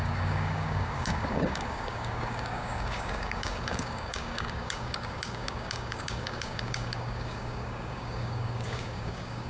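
Gas burner of a model steam boat's boiler being lit: a run of sharp, irregular clicks, about two a second, over a steady low hum. The clicks stop about six and a half seconds in.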